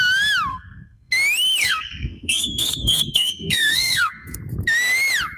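A man whistling an imitation of the Asian koel's call with his hand at his mouth: about five loud whistled calls, each sliding down and back up in pitch, with a quick stutter of short, even notes in the middle.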